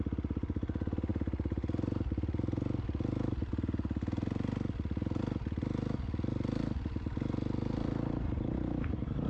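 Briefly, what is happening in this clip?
Motocross bike engine ridden hard, heard from on the bike: it revs up and drops back over and over as the rider accelerates and shifts down the straights and backs off into corners.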